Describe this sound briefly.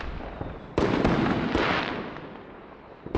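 Fireworks going off over a town.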